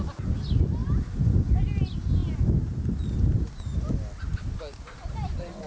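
Livestock bleating at a petting pen amid people's voices, over a steady low rumble.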